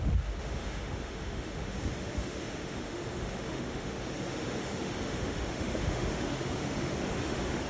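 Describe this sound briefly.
Steady rush of the sea seen from a cruise ship.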